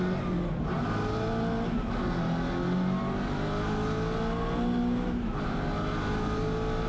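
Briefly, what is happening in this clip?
1964 Mini Cooper S's BMC A-series four-cylinder engine at racing speed under full throttle.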